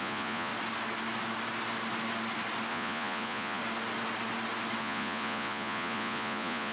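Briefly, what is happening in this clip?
An R160 subway train standing at the platform with its doors open, giving off a steady hum with a few held tones under an even hiss, unchanging throughout.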